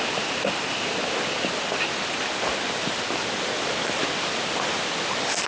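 Footsteps on a leaf-strewn dirt forest trail: faint, irregular soft crunches and rustles over a steady hiss, with a louder rustle near the end.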